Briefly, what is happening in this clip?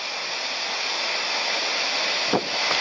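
Boeing 757's Rolls-Royce RB211 turbofan engines running as the jet taxis and turns, a loud rushing roar that grows louder.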